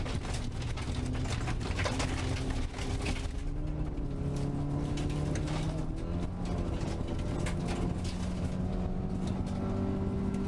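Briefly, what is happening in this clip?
Rally car engine heard from inside the cabin at speed on a gravel road. Its pitch climbs and drops again and again as the driver accelerates, shifts and lifts. A steady rush of tyre and gravel noise runs underneath, with many sharp clicks and rattles.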